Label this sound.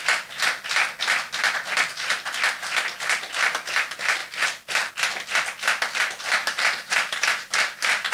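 applause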